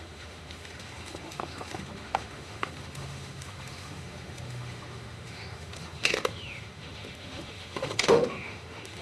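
Water poured from a plastic bottle into a blender jar packed with pandan leaves, over a steady background with poultry calling. Two louder sudden sounds come in the second half, the later one the loudest.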